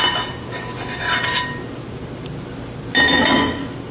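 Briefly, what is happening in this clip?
A metal spoon clinking and scraping against a stainless steel pan as roasted cumin seeds are tipped out into a ceramic bowl.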